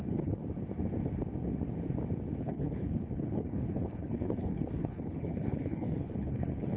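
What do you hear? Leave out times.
Car cabin noise: a steady low rumble with rushing air.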